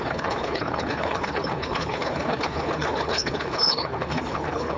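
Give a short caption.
Excavator's diesel engine running steadily, with a constant low hum and faint clicks and rattles over it.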